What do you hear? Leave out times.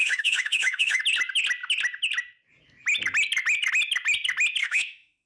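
Yellow-vented bulbul (trucukan) singing.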